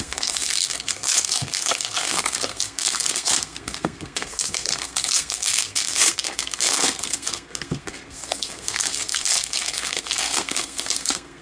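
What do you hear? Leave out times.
Foil wrappers of baseball card packs crinkling as the packs are picked up, shuffled and stacked, in quick runs with short pauses.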